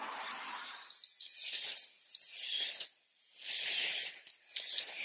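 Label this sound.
leaves rustling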